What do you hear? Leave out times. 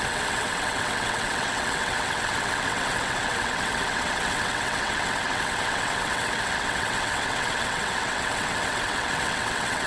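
Virgin Voyager diesel-electric train's underfloor diesel engines running, a steady drone with a constant high whine.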